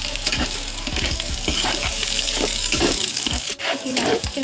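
Pork pieces, onion and garlic sizzling in hot oil in a wok, with a spatula scraping and clicking against the pan as they are stir-fried.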